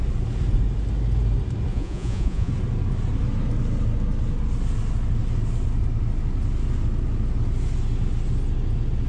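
Lada Niva Travel's 1.7-litre four-cylinder engine and tyres running steadily while driving on a snowy road, heard as a low rumble inside the cabin.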